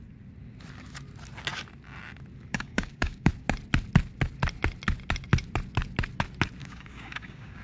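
A hammer tapping rapidly on a crumpled aluminium foil ball, about five sharp strikes a second. The strikes start about two and a half seconds in and ease off briefly near the end. This is the hammering stage of making a Japanese mirror-polished foil ball.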